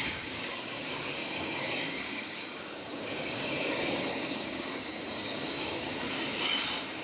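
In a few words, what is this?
freight train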